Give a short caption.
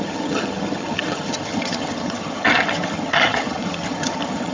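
Paper playing cards being handled.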